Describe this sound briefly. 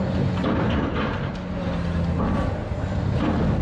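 Caterpillar long-reach demolition excavator's diesel engine running steadily under load, with three short noisy crashes of breaking material as its arm works through the building.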